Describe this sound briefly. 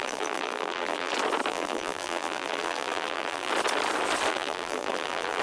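Mortising machine's spinning bit cutting into hardwood: a loud, steady, harsh cutting noise full of rapid crackle as the chips are thrown out.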